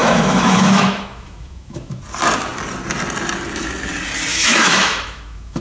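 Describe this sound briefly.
A 12-inch steel taping knife scraping across a wall in several long strokes.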